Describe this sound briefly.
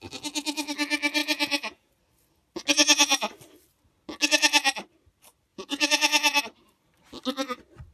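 Goat bleating.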